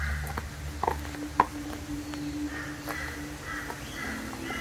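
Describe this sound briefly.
A Belgian Shepherd (Groenendael) gnawing a raw meaty bone, with several sharp cracks and crunches of bone between its teeth.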